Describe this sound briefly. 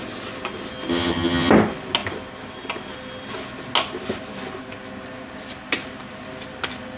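Soft dough being kneaded and pressed into a ball by hand on a wooden work surface: quiet rubbing and pressing with a few knocks on the board.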